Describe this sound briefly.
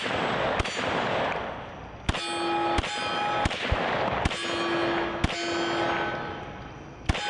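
About a dozen 9mm shots from a Glock pistol with a 16-inch barrel, fired at a steady pace with two short pauses. Steel plate targets clang and ring at several different pitches after the hits.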